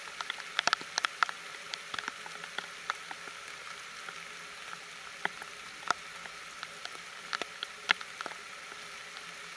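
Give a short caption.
Steady rain hissing down.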